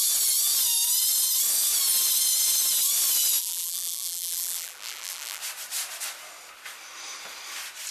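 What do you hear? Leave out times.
Electric orbital sander running on the painted top of a ballast keel, its motor whine wavering in pitch as it is pressed into the work.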